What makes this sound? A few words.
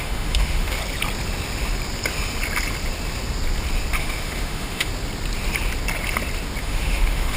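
kayak paddle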